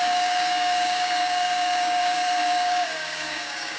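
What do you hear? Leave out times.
A couple of knocks first as the mixer's tilting head is lowered into place.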